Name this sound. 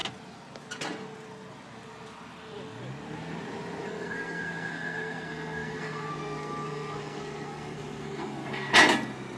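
forklift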